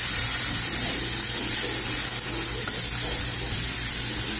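Dried bisugo (threadfin bream) sizzling steadily as it shallow-fries in hot cooking oil in a pan.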